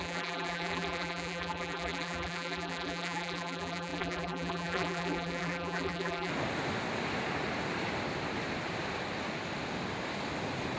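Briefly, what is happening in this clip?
Ocean surf: small waves breaking and washing in as a steady rush, swelling gently in loudness as each wave breaks.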